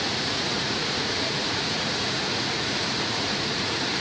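A muddy river in flood, its brown torrent rushing and churning over rocks in a loud, steady rush of water.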